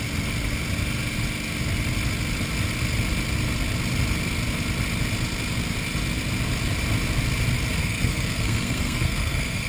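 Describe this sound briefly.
1931 Indian 101 Scout's flathead V-twin engine running steadily under way on the road, heard from a camera mounted on the motorcycle.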